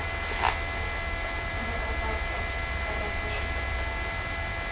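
Steady low electrical hum with a few faint high steady whines, the background noise of the recording setup, with one faint click just under a second in.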